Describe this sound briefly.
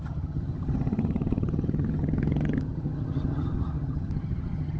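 Motorcycle engine running at low speed.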